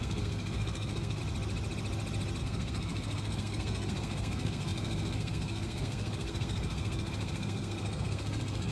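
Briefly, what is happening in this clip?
Helicopter engine and rotor running steadily, heard from inside the cabin as a constant loud low drone.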